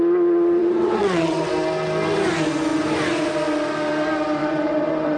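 Several racing superbikes passing close at full throttle in quick succession. Each engine's high, steady note drops in pitch as it goes by.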